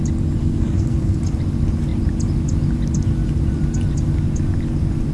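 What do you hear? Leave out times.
A steady low rumble with a constant low hum under it, and many short, faint high ticks scattered throughout.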